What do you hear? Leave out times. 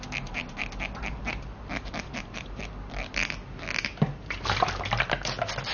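White plastic comb stroked close to the microphone.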